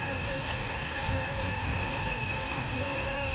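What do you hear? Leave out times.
Forest insects calling steadily at several high pitches, over an even hiss.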